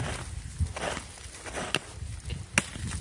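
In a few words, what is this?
hoe digging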